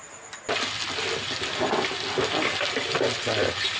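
Wooden spatula stirring shredded roti strips in a frying pan with hot oil and spices: a frying sizzle with irregular scrapes and clicks of the spatula against the pan. It starts abruptly under a second in.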